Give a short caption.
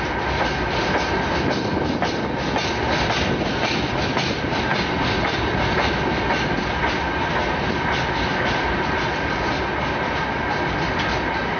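Empty timber wagons of a long freight train rolling past close by: a steady clatter of wheels over the rail joints, with a steady high ringing tone held above it.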